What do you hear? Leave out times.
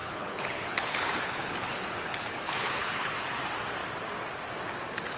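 Ice hockey rink noise: a steady hiss with sharp knocks of sticks and puck.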